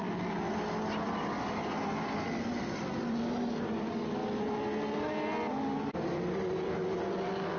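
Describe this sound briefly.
Several winged sprint car engines racing together on a dirt oval, their pitches overlapping and rising and falling again and again as the cars accelerate and back off.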